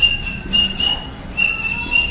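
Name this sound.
whistle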